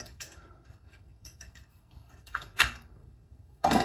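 Hand tools clicking and tapping on metal while a carburetor bolt is started on an old Jonsered chainsaw, with a sharp clank about three seconds in and a louder clatter of tools near the end.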